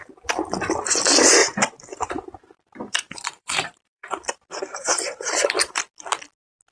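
A person chewing mouthfuls of rice cooked with pig blood, with pork and pork fat, in a run of short wet clicks and crunches, loudest about a second in.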